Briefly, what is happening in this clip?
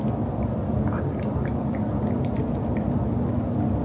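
Munchkin and Minuet cats eating a special treat from ceramic bowls: small irregular licking and chewing clicks throughout, over a steady low hum.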